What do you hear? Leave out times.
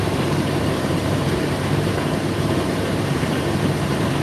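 Indesit IDC8T3 8 kg condenser tumble dryer running mid-cycle: a steady low hum from its motor and fan with the drum turning, unchanging throughout.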